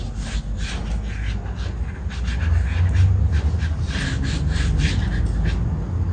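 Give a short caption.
Pentel Aquash water brush stroking and dabbing pigment onto watercolor paper: a run of short, soft scratchy brush strokes.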